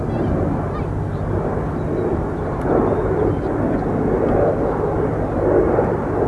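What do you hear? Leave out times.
Airbus A330-900neo's Rolls-Royce Trent 7000 turbofans running as the airliner rolls along the runway: a steady, rumbling jet roar with a low hum underneath.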